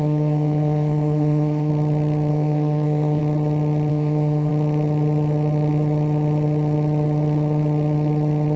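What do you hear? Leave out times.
A steady low hum with a stack of overtones, holding at one pitch and level throughout.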